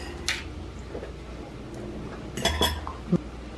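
Dishes and cutlery clinking: a few sharp clinks near the start and again about two and a half seconds in, then a duller knock.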